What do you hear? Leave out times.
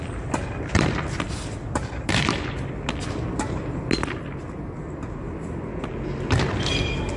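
A ball being hit against a wall over and over.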